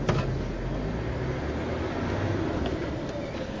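Heavy goods vehicle's diesel engine pulling away under load onto a roundabout, heard from inside the cab as a steady low rumble, with one sharp click about a third of a second in.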